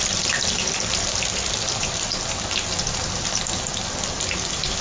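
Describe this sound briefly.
Batter-coated green chillies deep-frying in hot oil.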